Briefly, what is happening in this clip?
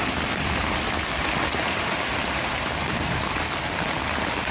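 Heavy rain pouring onto a touring caravan, heard from inside: a steady hiss dotted with many separate drop taps.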